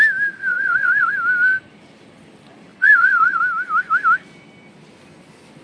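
A person whistling a warbling note whose pitch wavers quickly up and down, in two phrases of about a second and a half each, the second starting about two and a half seconds in.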